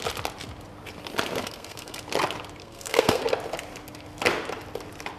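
Plastic fish bag crinkling and crackling in short bursts as it is handled and gathered shut at the top, over a faint steady hum.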